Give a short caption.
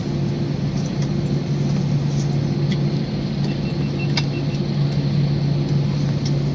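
Airliner cabin noise while taxiing: a steady drone from the jet engines at idle with a low, even hum, and a few light clicks.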